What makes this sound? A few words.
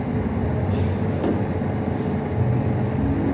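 machine hum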